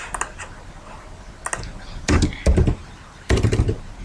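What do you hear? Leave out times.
Typing on a computer keyboard: a scattering of single keystrokes at an uneven pace with short pauses between them.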